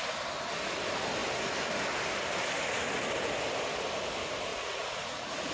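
Pacific surf washing onto a beach: a steady rush of breaking waves that swells to a peak about halfway through, then eases off.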